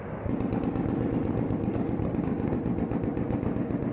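Automatic gunfire, shots following one another many times a second in a long unbroken run that starts suddenly about half a second in.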